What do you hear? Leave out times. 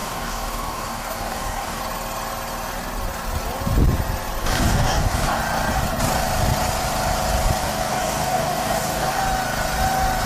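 Engine running steadily during a boat haul-out.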